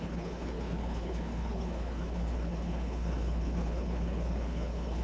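Microgreen growing automation machinery running: a steady mechanical hum and whir over a deep low rumble, slowly growing a little louder.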